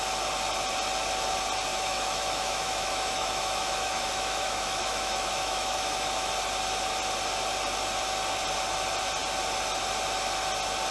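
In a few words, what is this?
heat gun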